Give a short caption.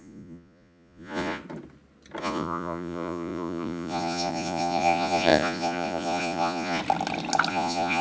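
Single-serve coffee maker brewing into a mug: a few short clicks and knocks.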